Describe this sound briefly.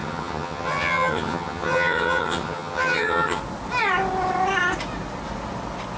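Domestic cat meowing repeatedly, about six short calls that rise and fall in pitch, the last one longer and drawn out.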